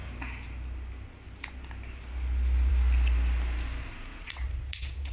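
Small folded paper lottery ticket being unfolded by hand: soft paper rustling with a few sharp crinkle clicks, and a low rumble that swells in the middle.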